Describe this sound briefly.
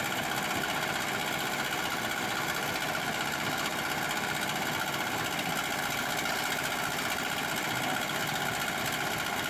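JCB backhoe loader's diesel engine running steadily while the backhoe arm digs, with no let-up.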